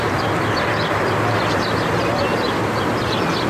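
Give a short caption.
Outdoor ambience: small birds chirping over a steady low rumble and hiss.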